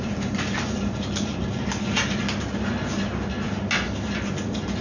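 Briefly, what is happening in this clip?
Paper tetratetraflexagon being flexed open and shut by hand: scattered short paper rustles and soft clicks, over a steady low hum.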